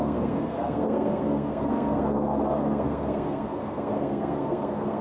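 Steady low rumble with a faint hum running through it, like distant traffic or machinery; no bird calls stand out.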